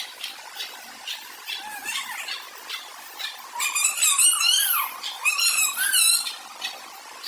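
Chicks cheeping in short high peeps several times a second. From about three and a half seconds in, louder wavering chicken calls come in for a couple of seconds, then the peeping carries on.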